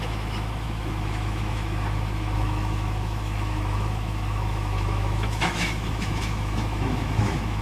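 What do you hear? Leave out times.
Vehicle engine idling steadily.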